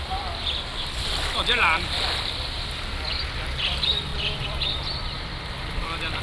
On the beach next to the fishing port, Sound of the waves, In the beach